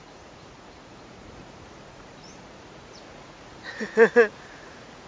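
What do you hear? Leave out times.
Steady open-air hiss over a river with a few faint, short high bird chirps.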